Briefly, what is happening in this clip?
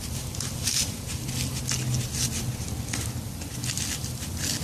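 Hands pulling apart and unrolling a damp compressed cotton magic towel as it soaks up water: faint, irregular rustling and crinkling of wet fabric.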